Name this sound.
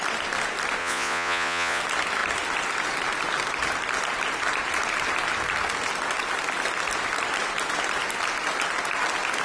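applause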